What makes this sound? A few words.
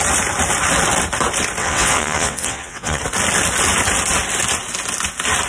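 plastic packaging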